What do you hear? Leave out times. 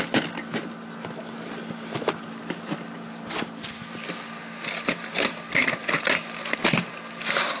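VHS tapes and their plastic cases being handled: scattered clicks, knocks and rustling.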